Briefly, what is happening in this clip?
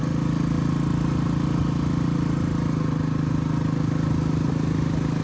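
Motorcycle engine running while riding.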